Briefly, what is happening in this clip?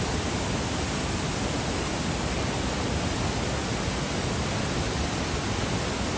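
The Rhine Falls, a large river waterfall: a mass of water pouring over rock and churning in white rapids, making a loud, steady rushing noise.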